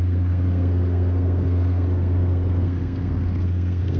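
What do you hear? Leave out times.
Small fishing boat's engine running steadily under way, a low drone whose pitch shifts a few times.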